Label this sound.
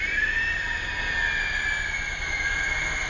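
RC helicopter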